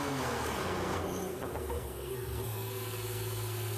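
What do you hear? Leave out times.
BMW 335i's N54 twin-turbo straight-six running hard on a chassis dyno, its note climbing and dropping in steps.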